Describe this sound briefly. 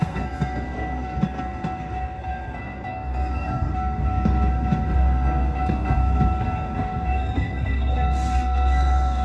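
Metra diesel commuter train running through the station.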